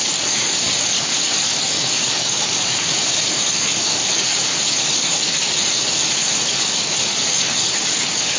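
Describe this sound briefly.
Heavy rain pouring steadily, a dense, even hiss that holds the same level throughout.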